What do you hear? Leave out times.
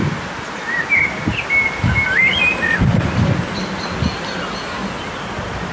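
Songbirds chirping and twittering, with short calls and a quick trill scattered throughout. Under them run irregular low rumbling thuds.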